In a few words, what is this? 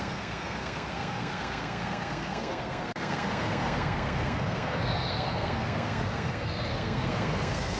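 go-kart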